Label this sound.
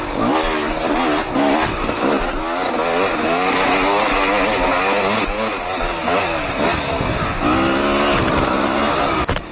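dirt bike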